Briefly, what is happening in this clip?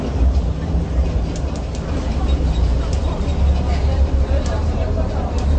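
Jelcz 120M/3 city bus heard from inside the cabin while driving.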